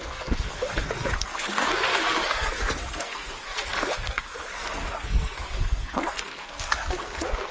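Outdoor water-and-wind noise: uneven low rumbles of wind on the microphone over a hiss of water in the shallows, with scattered faint clicks.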